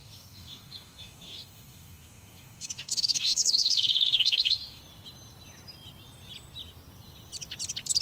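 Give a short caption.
Songbirds singing.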